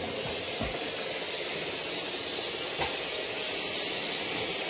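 Morphy Richards 9-in-1 steam mop hissing steadily as it steams a hard floor.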